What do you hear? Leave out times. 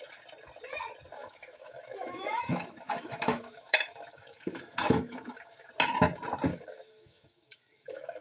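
Water running into a kitchen sink while dishes are washed by hand, with repeated clinks and knocks of dishes against each other and the sink.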